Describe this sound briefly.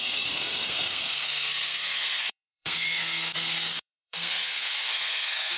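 Handheld angle grinder with a cutting disc running and cutting into a ceramic tile to make a square notch.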